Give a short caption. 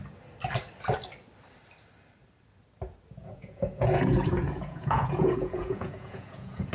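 A pink plastic cup handled in a bathroom sink basin: water splashing and the cup knocking in a few short bursts.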